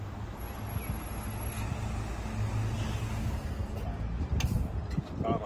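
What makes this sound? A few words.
bus engine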